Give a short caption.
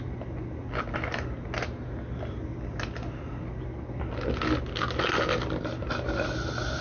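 Close-up drinking sounds from a clear plastic cup: sips and swallows, with scattered clicks and light handling of the plastic.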